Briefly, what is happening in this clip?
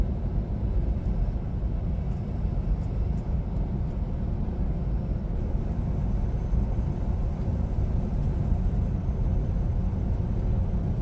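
Semi-truck driving at steady speed: an even, unbroken low rumble of engine and road noise.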